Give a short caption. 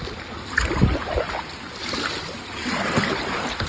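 Kayak paddle strokes.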